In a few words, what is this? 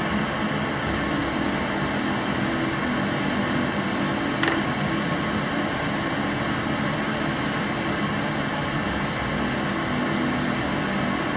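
machine noise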